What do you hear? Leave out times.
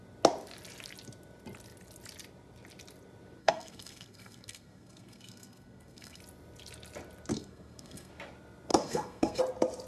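A serving utensil clinking against a stainless steel mixing bowl and ceramic serving dish as potato salad is scraped out.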